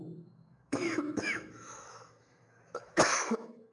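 A man clearing his throat and coughing, with the loudest cough, short and harsh, about three seconds in.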